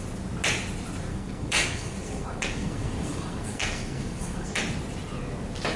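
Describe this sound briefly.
Chalk striking a chalkboard while small orbital loops are drawn: about a dozen short, sharp knocks at uneven intervals, over a faint steady low hum.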